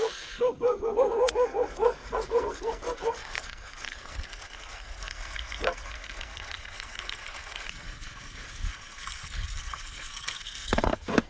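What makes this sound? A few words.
dog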